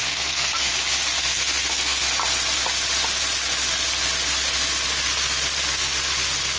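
Onions and mushrooms sizzling in a hot frying pan, a steady hiss, with the heat just turned off. A few light clicks of a wooden spoon scraping tuna out of a bowl into the pan.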